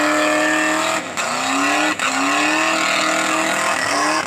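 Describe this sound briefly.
Ford Maverick's 302 V8 revving hard during a burnout, with the spinning rear tyre squealing.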